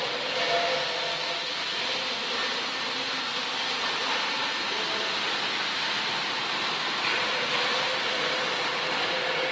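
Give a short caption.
Drum mixer for flooring mortar running steadily: a constant hum under a loud, even hiss of material churning in the drum.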